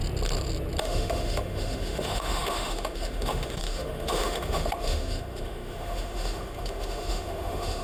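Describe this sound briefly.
Bicycle rolling over cobblestones with the tyres rumbling and the bike and camera mount rattling. For the first stretch there are scattered sharp clicks and knocks.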